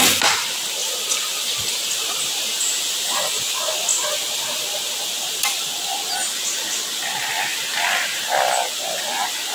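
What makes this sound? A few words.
bow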